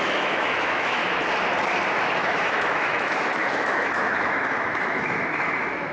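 Audience applause, dense and steady, dying away near the end.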